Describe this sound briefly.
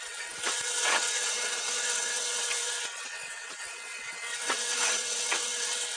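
Table saw running with a steady whine while its blade rips through an oak log held in a wooden sled jig, in repeated passes.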